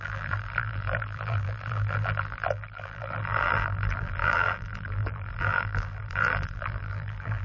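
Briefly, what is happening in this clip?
Sailing dinghy hull moving fast through choppy water: water rushing and slapping along the hull in uneven splashes, over a steady rumble of wind buffeting the microphone.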